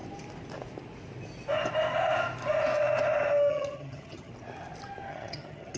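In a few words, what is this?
rooster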